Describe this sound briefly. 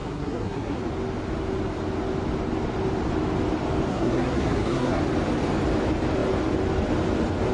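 Hitachi-built EF81 electric locomotive rolling slowly in along the platform with a steady hum. It grows gradually louder as it draws close and passes.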